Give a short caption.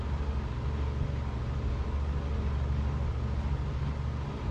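Steady mechanical drone of machinery running constantly.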